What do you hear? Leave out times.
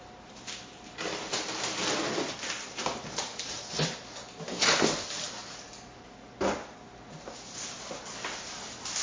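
Cardboard shipping carton being opened by hand: irregular bursts of rustling and scraping from flaps and packing material.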